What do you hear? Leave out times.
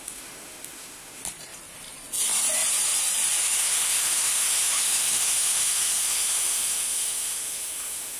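Hot oil tempering in a kadhai crackling and popping softly.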